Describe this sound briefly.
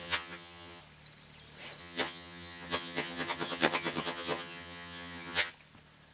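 A series of sharp clicks: a few single ones.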